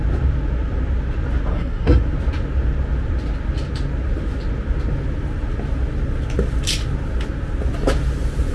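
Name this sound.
hand tools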